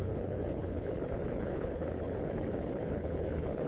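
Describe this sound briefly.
Light aircraft piston engine and propeller of a Barrows Bearhawk. First it is heard onboard as a loud, dense rumble mixed with wind noise during low flight.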